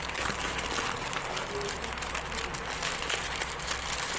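Clear packing tape being peeled and plastic wrapping crinkling as a parcel is opened by hand: irregular crackles, with one sharper snap about a third of a second in.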